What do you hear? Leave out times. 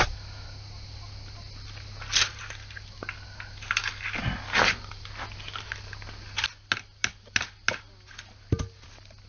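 Scattered clicks and knocks of hand work on a wire-mesh fence being stretched and fixed.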